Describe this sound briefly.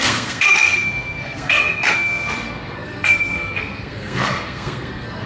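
Metal gym equipment clanking.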